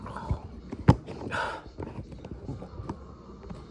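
Handling noise: knocks and rustles as a hand-held phone camera is moved about, with one sharp knock about a second in.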